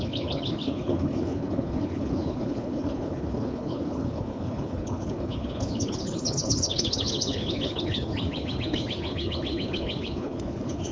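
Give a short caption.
House wren singing.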